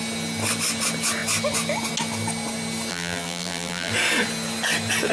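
A baby's short breathy sniffs and squeaks as it reacts to the sour lemon: a quick run of them about a second in, a sharp click, then two louder gasping breaths near the end, over a faint steady hum.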